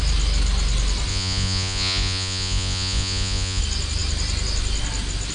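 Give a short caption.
Insects chirping in runs of rapid, evenly spaced high pulses, over a steady low rumble.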